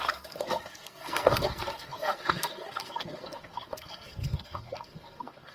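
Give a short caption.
Rottweiler splashing through the water as it sets off swimming, its tail slapping the surface.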